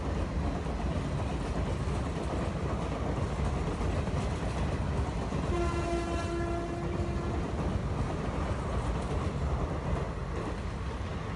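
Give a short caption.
Indian Railways express locomotive horn sounding two long blasts.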